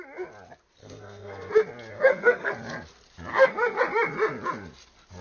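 Malamute and husky dogs vocalizing during rough play: wavering, up-and-down play growls and talking noises in about four bursts.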